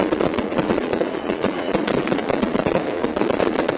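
Firecrackers crackling and popping in rapid, irregular succession over a steady din.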